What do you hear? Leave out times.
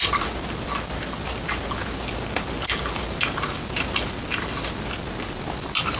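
Close-up eating sounds: a person chewing and crunching a breakfast plate of bacon, hash browns, sausage, eggs and biscuit, with many irregular sharp clicks and crunches.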